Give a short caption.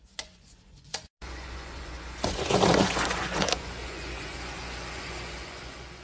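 Teeth of a black plastic comb snapped off one after another by a blade.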